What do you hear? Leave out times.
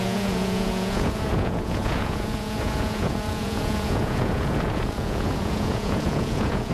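DJI Phantom quadcopter's propellers and motors humming, the pitch wavering and the hum fading in and out as the drone manoeuvres, under a constant rush of air over the drone-mounted camera's microphone.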